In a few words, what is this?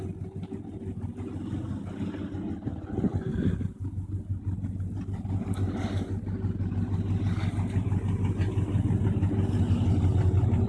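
car engine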